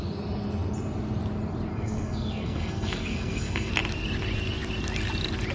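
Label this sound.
trolling motor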